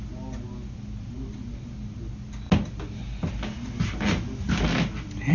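A few light clicks and knocks as the wooden tuning-pin test block and tools are handled on a workbench, with one sharper click about three seconds in. Faint muttering can be heard at times.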